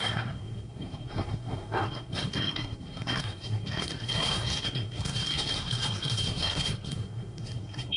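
Plastic packaging crinkling and rustling as items are rummaged through and a small clear plastic bag of Lego bricks is lifted out, with a short high squeak near the end.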